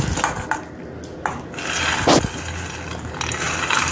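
Sprouted green gram being scooped by hand off a steel plate and tipped into a mixer-grinder jar: soft rustle of the wet sprouts with a few light clicks, and one louder knock a little over two seconds in.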